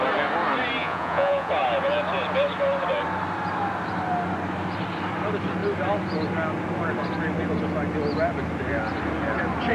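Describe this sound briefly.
Sports car engine revving up and falling back over and over as the car is driven hard through an autocross course, with the pitch climbing and dropping with each acceleration and lift.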